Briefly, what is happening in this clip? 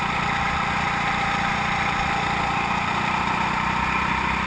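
Go-kart engine running hard on track: its note dips for a moment and climbs back several times as the kart brakes for corners and accelerates again.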